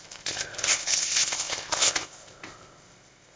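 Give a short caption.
A card booster pack wrapper being torn open and crinkled.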